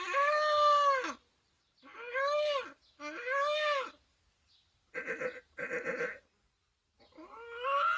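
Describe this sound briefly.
A man imitating animal calls with his own voice.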